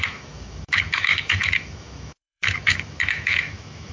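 Computer keyboard being typed on: one keystroke near the start, then two quick runs of keystrokes about a second each, with short pauses between.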